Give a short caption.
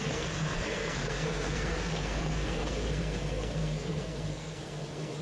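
Outdoor ambience fading in.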